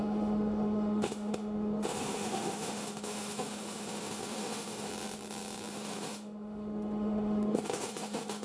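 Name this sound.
welder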